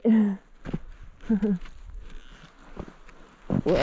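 A woman's short, wordless vocal sounds while cross-country skiing through deep snow: one at the start, a shorter one about one and a half seconds in, and another near the end. Between them, skis scuff through the snow and a few sharp clicks come about a second in.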